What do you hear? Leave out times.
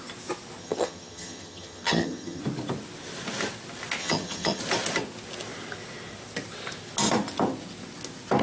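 Scattered metal clicks and light knocks as a Honda 300 ATV engine cylinder is slid down over the head studs onto the base gasket and settled into place.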